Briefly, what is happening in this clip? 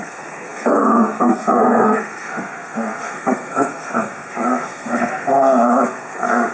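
Magyar vizsla dogs vocalizing.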